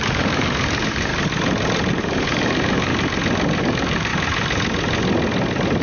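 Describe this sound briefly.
Vintage diesel tractor engines running steadily as they pull ploughs, with wind rumbling on the microphone.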